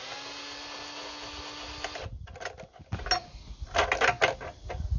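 Cordless drill-driver running steadily for about two seconds as it backs out a screw holding a circuit board, then stopping suddenly. A few light clicks and knocks follow as the drill is put down and the board is handled.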